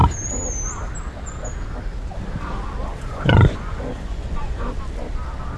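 Pig grunting: two loud, short calls about three and a half seconds apart, with fainter sounds in between.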